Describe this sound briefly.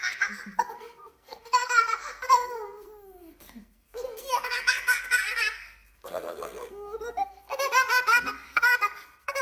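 A one-and-a-half-year-old girl laughing hard.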